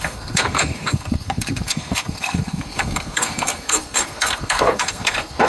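Irregular metal clicks, clinks and scrapes of a steel clamp bracket and a wrench being worked onto a steel pipe pole, fastening a solar panel mount's wind brace.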